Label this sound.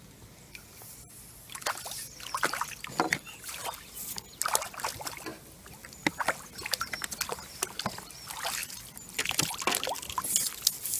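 water splashing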